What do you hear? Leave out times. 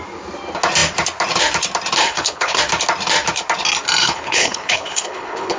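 Rubbing and handling of a vintage screwdriver with a wooden handle.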